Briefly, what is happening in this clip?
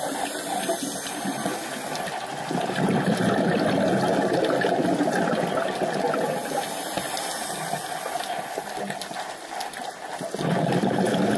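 Underwater sound on a dive camera.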